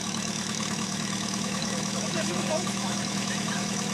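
Portable fire pump's engine running steadily during a firefighting-sport attack, a constant even hum.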